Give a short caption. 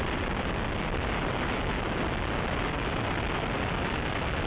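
Loud steady rush of wind and road noise from a car driving at speed, with wind buffeting the microphone.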